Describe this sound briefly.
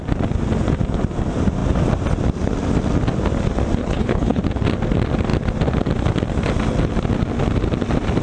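Wind rushing over the microphone with a KTM motorcycle's single-cylinder engine running steadily at road speed underneath, its note wavering slightly.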